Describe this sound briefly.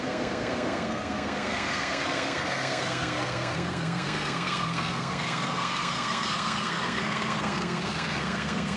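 Engines of autocross racing trucks running and revving.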